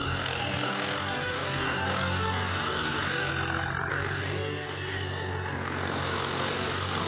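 Tractor diesel engine running steadily at a distance as it works down a row between the orchard trees.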